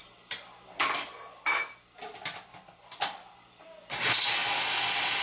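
Knocks and clicks of a food processor's plastic lid being fitted, then about four seconds in the motor starts and runs steadily, blending cooked chickpeas into a purée.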